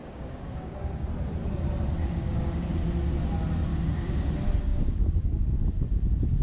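Low, uneven rumbling of wind buffeting the microphone, growing louder partway through.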